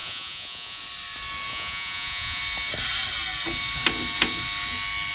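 Sony MXD-D40 CD/MiniDisc deck powered on with a faint, steady electrical whine, and a lower hum joining in about halfway through. Two sharp clicks of a front-panel button being pressed come about four seconds in.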